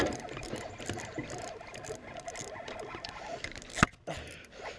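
Spinning reel being cranked steadily as a hooked bass is reeled in to the boat, a run of small rapid clicks and ticks, with one sharp knock about four seconds in.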